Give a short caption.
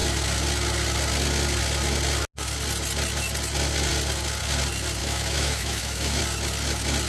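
Bench grinder motor running with a wire wheel brushing an old grinder guard clean for paint: a steady hum under a continuous high hiss.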